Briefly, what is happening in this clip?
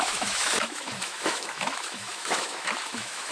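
Muddy water splashing as a plastic bucket is scooped through a shallow ditch and its load thrown out, bailing the ditch dry.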